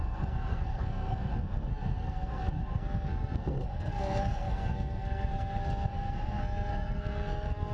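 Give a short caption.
Spec Miata (Mazda MX-5) four-cylinder engine at racing speed, heard from inside the cockpit over wind and road noise. The revs climb slowly through long pulls in gear.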